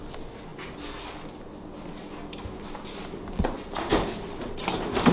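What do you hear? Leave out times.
Footsteps and light knocks.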